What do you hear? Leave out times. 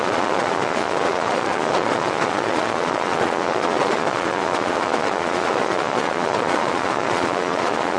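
River water rushing over rocks: a steady, unbroken rush of flowing water.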